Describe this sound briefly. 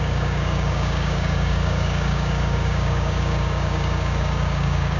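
Vermeer stump grinder's engine running steadily at working speed while its cutter wheel grinds through a stump and soil, a dense hiss of cutting over the engine note.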